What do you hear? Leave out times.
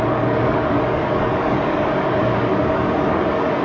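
Axelson gear-head engine lathe running steadily with its spindle turning, a constant mechanical hum with one steady tone from the headstock gearing.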